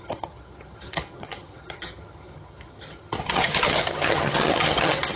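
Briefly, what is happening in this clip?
Crinkling and rustling of a plastic cat-food bag as it is handled and opened, with many small clicks.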